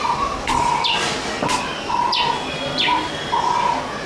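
A bird chirping over and over: quick falling chirps alternating with short, steady whistled notes. There is one sharp click about one and a half seconds in.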